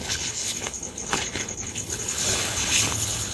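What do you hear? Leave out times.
Insects chirping in a fast, even pulse.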